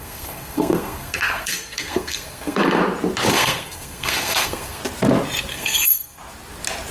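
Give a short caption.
Metal parts being handled and set down on a wooden workbench: irregular clinks and knocks as a steel shaft and cast-iron plate are taken off freshly poured babbitt bearing blocks.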